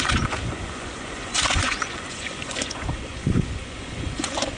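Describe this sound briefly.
Water sloshing and dripping in the big aluminium cooking pot as boiled goat intestines are pulled out of it by hand. Splashes come in a few short spells.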